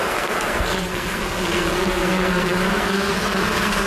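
Honeybees buzzing at a hive entrance as foragers fly in and out. From about a second in, a bee close by gives a steady, even hum.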